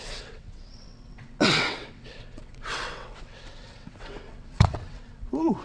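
A man breathing out hard and sighing while straining through a one-arm kettlebell press, with two strong exhales in the first half. Near the end comes a single sharp thud as the kettlebell is set down on the floor, followed by a short grunt that falls in pitch.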